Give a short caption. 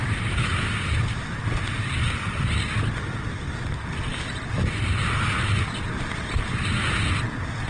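Wind buffeting a body-mounted action camera's microphone, with water hissing and slapping under a kiteboard riding fast over choppy water.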